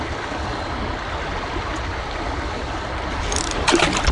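Steady rushing outdoor noise, with a quick cluster of sharp knocks and clicks about four seconds in.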